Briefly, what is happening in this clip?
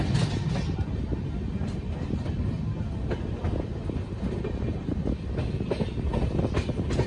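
Passenger train running on the rails with a steady low rumble and wheels clacking over rail joints.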